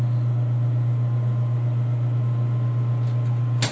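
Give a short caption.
Metal lathe running with a steady low hum as the chuck spins.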